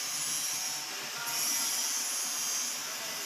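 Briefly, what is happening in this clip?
Metal lathe running in a workshop: a steady, high-pitched machine noise with a few brief dips.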